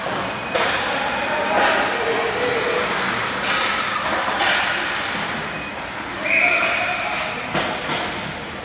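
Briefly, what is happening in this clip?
Ice hockey game sounds in an indoor rink: skates scraping the ice, sticks and puck clacking and knocking against the boards.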